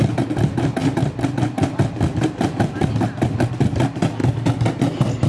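A group of cajóns played together by hand: wooden box drums struck in a fast, even rhythm.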